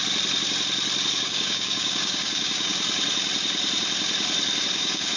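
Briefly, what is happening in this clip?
Single-cylinder 8 hp gas engine converted to run on steam, running and driving an induction motor, with its exhaust steam blowing off in a loud, steady hiss. A steady high whine sits over the hiss.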